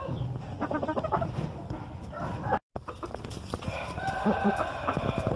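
Gamecock roosters in their pens: a drawn-out crow in the second half over short clucking calls and a few knocks. The sound cuts out for a moment about halfway through.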